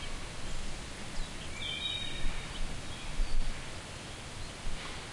Evening Pennypack Park sounds
Recorded in Pennypack Park outside of Philadelphia, PA, USA, in May 2020.
bird, birds, birdsong, field-recording